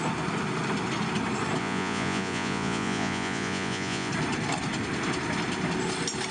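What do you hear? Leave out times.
Deutz-Fahr Agrotron tractor engine running steadily under load while it drives a Massey Ferguson 185 large square baler through barley straw, the baler's machinery running with it in one continuous steady hum.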